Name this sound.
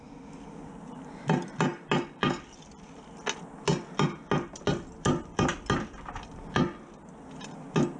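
hammer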